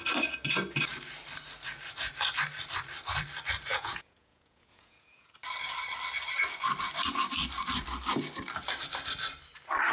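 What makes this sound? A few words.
wire brush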